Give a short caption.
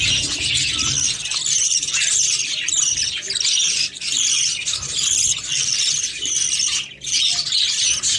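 A brood of yellow parrot chicks chirping rapidly and constantly in high calls, the food-begging calls of nestlings as one chick feeds another. Occasional soft low bumps come from the chicks moving in the nest.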